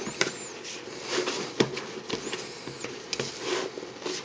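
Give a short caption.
A wooden stirring stick churning a damp, gritty mix of ground clay kitty litter and vermiculite in a plastic tub, with irregular scrapes and knocks against the tub's wall and bottom.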